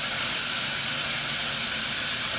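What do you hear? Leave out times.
Battered chicken wings frying in hot oil, a steady sizzle.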